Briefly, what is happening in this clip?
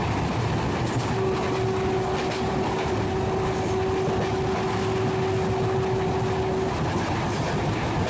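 Passenger train running at speed, heard from inside one of its coaches: a steady rumble of wheels on rail with clickety-clack.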